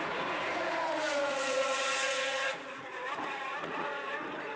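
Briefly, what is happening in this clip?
Lamborghini Murciélago R-SV GT1 race car's V12 engine accelerating hard away out of a corner, its pitch climbing as it revs.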